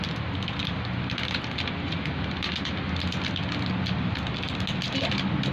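Thin clear plastic food wrapping crinkling and crackling in many short, irregular clicks as it is handled and unwrapped.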